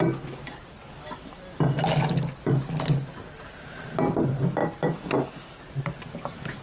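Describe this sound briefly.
Wooden spoon and a clay bowl knocking and scraping against a glass mixing bowl as food is scraped in and stirred: a series of clinks and taps in a few clusters.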